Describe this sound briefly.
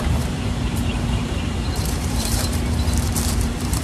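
Plastic bag around a tree's root ball being cut open with a knife and pulled apart by hand.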